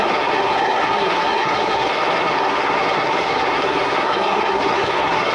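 Super 8 film projector running: a steady mechanical whirr with a fast, even clatter from the film-advance mechanism.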